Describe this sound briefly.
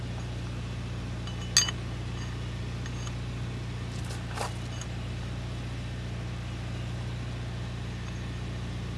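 Steady low mechanical hum with a few sharp clinks.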